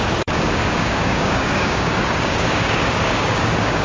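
Steady wind on the microphone and river water, with a low rumble underneath. The sound cuts out for an instant about half a second in.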